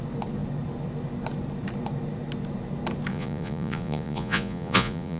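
Irregular clicks and taps of a computer keyboard and mouse, the loudest few about four and a half to five seconds in, over a steady low hum.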